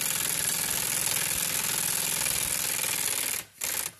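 Impact wrench hammering on the rusted 16 mm nut of the rear control arm link, whose stud is held from spinning by a clamped vise grip. The hammering stops about three and a half seconds in, and a few short rattles follow.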